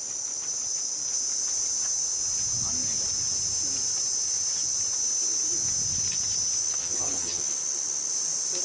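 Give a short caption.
Steady, high-pitched chorus of insects, crickets or cicadas, trilling without a break.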